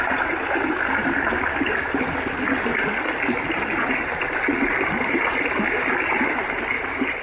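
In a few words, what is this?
river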